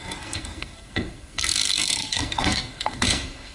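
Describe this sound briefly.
Hand tools working on the rusty hub and parts of an antique Metabo hand-cranked grinder as it is taken apart.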